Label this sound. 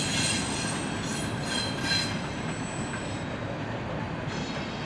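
freight train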